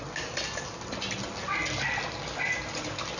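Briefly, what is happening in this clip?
A spatula scrapes and taps in a frying pan over food sizzling in oil, with many sharp clicks. Several short, high chirps sound through it.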